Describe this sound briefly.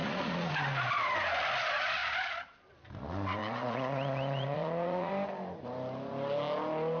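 Rally car engines revving hard, pitch climbing and falling again and again through gear changes, one car after another, with tyres skidding on the tarmac.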